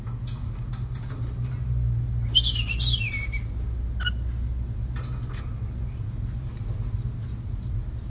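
Pet cockatiel calling from its cage: one wavering whistled call about two and a half seconds in that falls in pitch, then faint short chirps near the end. A few sharp clicks and a steady low hum lie underneath.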